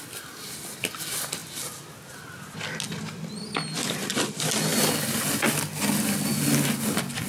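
A leaf rake scraping and rustling through lawn grass, with a run of sharp scratchy strokes that starts about halfway through after a quieter first half.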